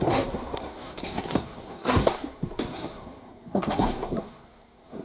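Footsteps and small knocks of a person walking through the rooms of a house, a handful of irregular footfalls with a quiet stretch near the end.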